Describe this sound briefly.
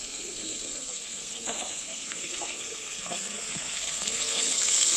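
Fish pieces sizzling as they fry in hot oil in a metal kadai.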